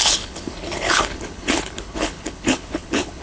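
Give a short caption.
A bite into crispy deep-fried shrimp toast (menbosha) with a rice-bread crust.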